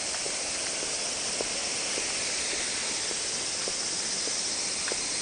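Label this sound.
footsteps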